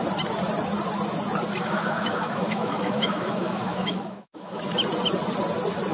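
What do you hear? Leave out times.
Steady outdoor insect chorus: a constant high-pitched trill over a low, even hum, with a few faint ticks scattered through.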